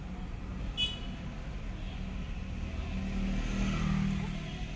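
Street traffic heard from inside a car: a steady low engine hum, a short sharp high sound about a second in, and a passing motor vehicle growing louder around three to four seconds in.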